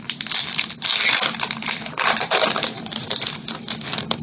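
Plastic-foil wrapper of a Topps Chrome baseball card pack being torn open and crinkled by hand, in irregular bursts that are loudest about a second in and again about two and a half seconds in, then die away near the end.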